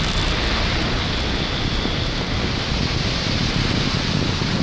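Falcon 9 first stage's nine Merlin 1D engines heard from the ground during ascent: a steady, low, noisy rush with no breaks.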